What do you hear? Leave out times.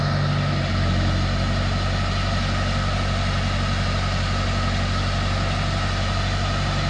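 Heavy equipment engine running steadily, its speed shifting up and down a few times.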